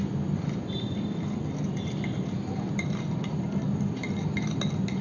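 Scattered light clinks of a drinking glass knocking against a glass mixing bowl and a wire whisk as powdered sugar is tipped and tapped out of it, most of them between about two and a half and four and a half seconds in. A low steady hum runs underneath.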